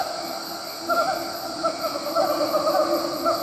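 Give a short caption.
Siamang (Symphalangus syndactylus) calling.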